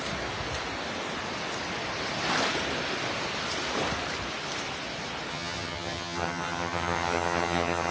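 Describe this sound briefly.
Small waves breaking and washing up on a sandy beach, with wind buffeting the microphone. The surf rises and falls in swells.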